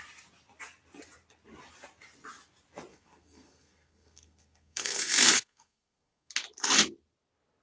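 Sparring gloves being pulled on: soft rustling of the padded gloves, then a loud rasping rip of a velcro wrist strap about four and a half seconds in, followed by two shorter rips.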